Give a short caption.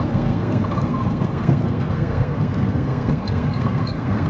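Jeep driving on a rough dirt road, heard from inside the doorless cab: a steady engine and road rumble.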